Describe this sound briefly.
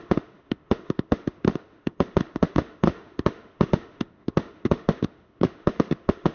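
Firework battery cakes firing.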